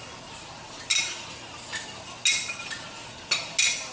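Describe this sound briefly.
Steel weight plates and barbell clanking in a gym: about a dozen sharp, irregular metallic clinks.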